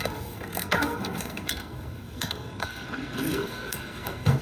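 Bicycle drivetrain parts being fitted by hand, the cassette onto a rear hub and bottom bracket cups into a frame. A few sharp, irregularly spaced clicks and knocks as metal parts meet.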